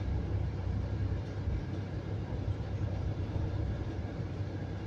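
Steady low rumble inside a moving Scania coach: engine and road noise in the cabin while driving.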